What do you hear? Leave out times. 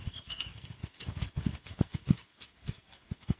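Insects chirping outdoors.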